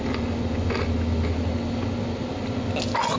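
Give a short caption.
Steady low electrical hum in a small room.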